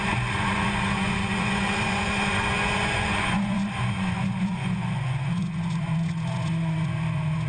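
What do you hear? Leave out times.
Sport motorcycle engine running hard at high road speed, its pitch drifting slowly up and down.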